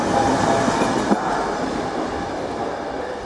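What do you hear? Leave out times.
ČD passenger coaches of a departing train rolling past at low speed: a steady rumble of wheels on rail that slowly fades as the train draws away, with faint wheel squeal on the curving track.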